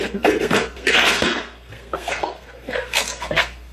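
Scissors cutting through packing tape and a cardboard shipping box being torn open: a quick, irregular run of snips, rips and rustles that dies away a little before the end.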